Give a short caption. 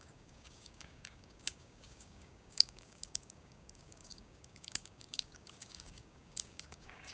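Dry pinecones handled close to the microphone, their scales clicking and crackling.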